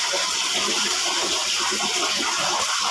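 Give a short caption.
Clothes being hand-washed in a plastic basin: wet garments lifted, dunked and scrubbed, with water splashing and streaming back into the basin in a continuous wash of sound.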